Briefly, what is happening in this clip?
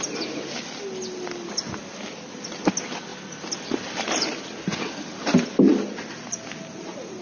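Soft rustling and scattered small snaps of weeds being pulled by hand from wet soil.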